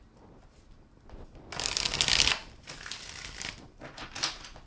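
Tarot deck being shuffled by hand: a loud rush of cards flicking rapidly past one another about two seconds in, then lighter, scattered card flicks and rustles.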